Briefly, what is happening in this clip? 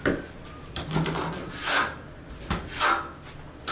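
Steel trowel scraping and spreading tile mortar: about a dozen short scraping strokes, unevenly spaced.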